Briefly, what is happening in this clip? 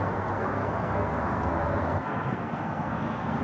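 Steady outdoor background noise of distant road traffic, with the low hum of a vehicle engine swelling now and then.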